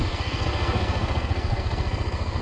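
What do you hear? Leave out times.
Honda XR250 Tornado motorcycle's single-cylinder four-stroke engine running at low revs, a rapid, even low pulse, as the bike rolls slowly.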